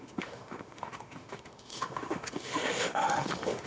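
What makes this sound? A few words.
eating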